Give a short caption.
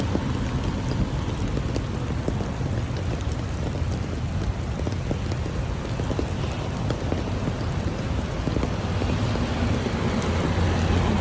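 Steady rain falling, a dense hiss of many small drop ticks.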